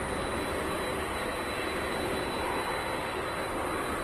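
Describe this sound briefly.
Boeing 787-8 Dreamliner's Rolls-Royce Trent 1000 jet engines running loud and steady on the runway for take-off.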